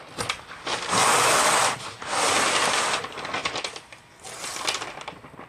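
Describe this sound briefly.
ATG adhesive transfer tape being unrolled by hand and pressed along the back edge of a wooden picture frame.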